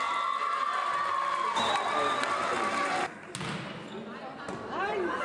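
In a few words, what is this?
volleyball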